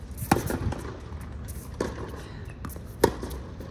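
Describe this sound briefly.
Tennis rally: a ball being struck back and forth by racquets.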